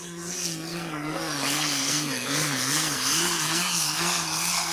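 Pulling tractor's engine running at full throttle during a pull, loud, with its pitch wavering up and down about twice a second and a heavy hiss over it.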